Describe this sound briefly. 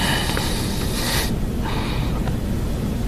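A person's soft breathing: three breathy puffs of breath over a low steady hum, with a few faint clicks.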